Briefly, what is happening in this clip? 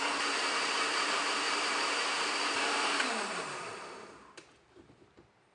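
Countertop blender motor running steadily at full speed, blending a liquid chocolate drink in its plastic jar.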